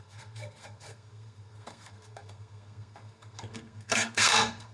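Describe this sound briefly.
Knocks, taps and clatter of hand tools and timber being handled.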